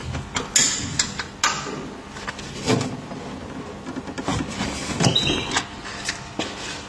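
Light metallic clicks and taps of screwdrivers working against a timing-belt tensioner as it is set to a light tension: a handful of sharp clicks, spaced roughly a second or more apart.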